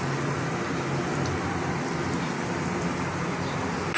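Steady sizzling hiss from the biryani pan on the stove, with one short sharp knock near the end.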